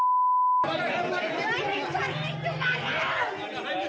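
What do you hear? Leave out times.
A crowd of men talking over one another, cut by a steady high censor bleep that blanks the voices.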